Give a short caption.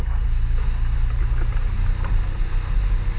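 Small boat's outboard motor running at speed, heard as a steady low drone muffled by a waterproof camera housing.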